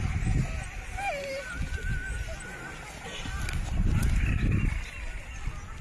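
A dog whining in high, wavering cries during the first half, with a louder low rumble of wind or handling noise on the microphone a little past the middle.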